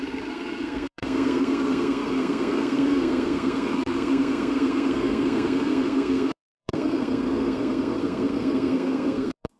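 A steady mechanical hum, like a motor or appliance running, that swells up at the start, drops out abruptly twice for a moment, and cuts off suddenly near the end.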